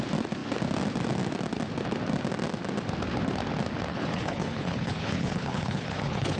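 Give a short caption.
Aerial fireworks display: a dense, continuous barrage of shell bursts, launch thuds and crackling, one bang following another with hardly a break.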